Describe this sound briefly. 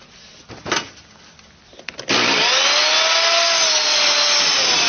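J.K.C. benchtop table saw cutting through a thick log round.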